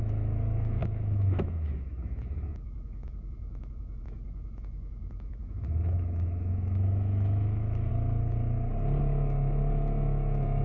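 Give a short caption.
Side-by-side UTV engine heard from inside the open cab.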